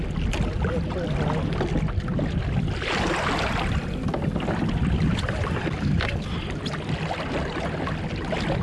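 Wind buffeting the microphone over small waves lapping against a kayak hull, with scattered small knocks and a brief rush of water noise a little over two and a half seconds in.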